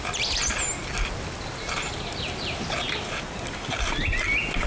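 High-pitched animal calls: a few short sliding chirps early on and in the middle, then a longer wavering call from about four seconds in, the loudest part. A few sharp clicks come between them.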